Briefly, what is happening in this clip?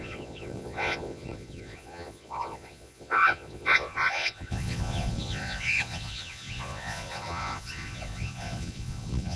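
A flock of domestic geese honking.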